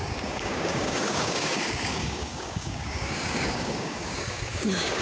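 Sea waves washing onto a sandy shore, a steady hiss of surf that swells about a second in and again near the end, with some wind on the microphone.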